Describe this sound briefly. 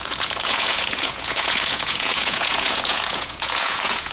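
Plastic packaging crinkling and rustling in gloved hands as an engine main bearing shell is unwrapped and handled, with scattered small clicks and taps.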